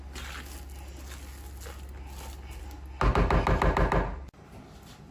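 A metal spoon knocking rapidly against a white ceramic bowl while a mashed potato mixture is stirred: about ten quick knocks in just over a second, a little past halfway through.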